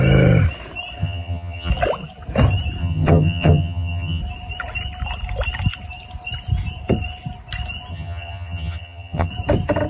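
Scattered knocks and thumps from handling gear in a small fishing boat at night, the loudest about three seconds in. Behind them runs a steady chorus of high, evenly repeated peeps.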